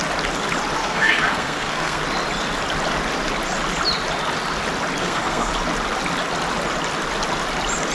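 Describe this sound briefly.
Clear mountain river (the Azusa River) flowing shallow over a stony bed: a steady babbling rush.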